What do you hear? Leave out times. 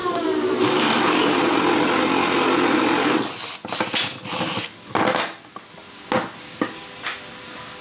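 Cordless drill boring holes through a pine board with Forstner and spade bits: a steady motor whine over the chewing of the cut.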